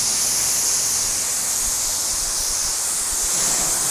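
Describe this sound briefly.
Self-serve car wash spray, the foam brush and high-pressure wand, jetting water onto a van's metal body.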